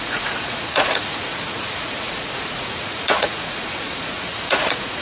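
Three quick double clicks, a sharp click followed by a softer one, from a carved wooden lid being handled and turned in the hand.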